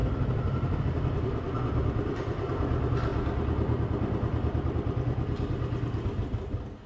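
Royal Enfield Thunderbird 350's single-cylinder engine running as the motorcycle is ridden slowly, a steady low drone that falls quieter near the end as the throttle comes off.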